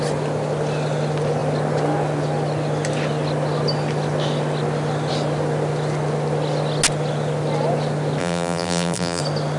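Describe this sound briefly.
Outdoor crowd ambience: a standing crowd waiting quietly with a faint murmur over a steady low hum, and a few short high chirps.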